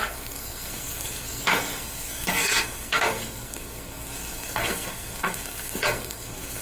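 Teriyaki chicken pieces sizzling on a Blackstone steel flat-top griddle while two metal spatulas scrape and clack against the cooktop, with several sharp clacks spread through.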